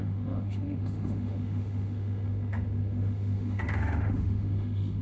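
Steady low machine hum, with faint background voices and a brief louder sound about three and a half seconds in.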